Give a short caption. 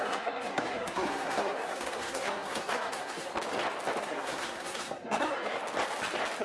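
Fireworks going off in a dense, continuous barrage of crackling pops, with no pause in the firing.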